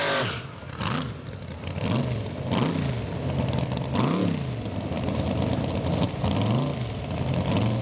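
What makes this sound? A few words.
dragster engine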